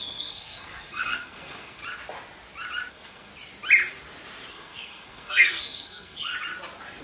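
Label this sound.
bird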